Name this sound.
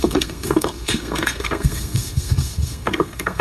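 whetstone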